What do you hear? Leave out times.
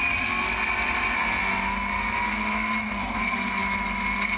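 Rally car's engine at full stage pace, heard inside the stripped, roll-caged cabin: revs climbing and dropping again and again as the driver works through the gears.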